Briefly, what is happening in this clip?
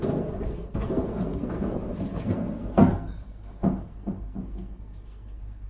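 Smooth collie puppies playing with an inflated balloon on a hard floor: several knocks and thumps.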